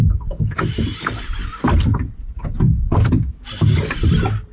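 Water slapping and knocking against a small boat's hull in irregular bursts, while a spinning reel is cranked to bring in a hooked fish.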